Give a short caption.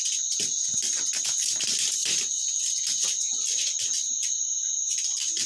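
Steady high-pitched chirring of crickets, with scattered sharp clicks and taps over it.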